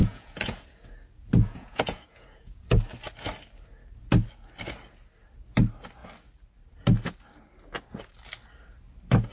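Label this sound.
hand tool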